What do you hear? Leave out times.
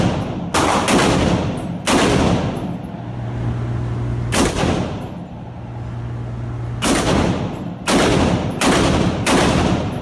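AR-15 rifle fired on an indoor range.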